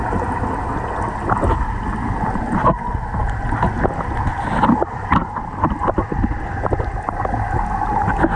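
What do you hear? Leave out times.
Muffled underwater sound inside a large fish tank: a steady low rumble of moving water with a faint hum, broken by many short knocks and clunks.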